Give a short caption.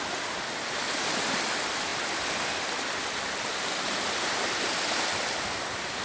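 Small Baltic Sea waves breaking and washing onto a sandy shore: a steady hiss of surf.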